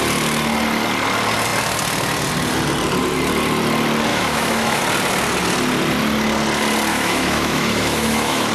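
Several rental go-kart engines running as the karts race round the track, their note shifting up and down in pitch as the drivers accelerate and ease off.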